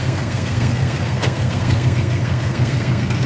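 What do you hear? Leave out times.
Steady mechanical hum of motorized model quarry machinery: the RC wheel loader and the trommel screen with its conveyor belt.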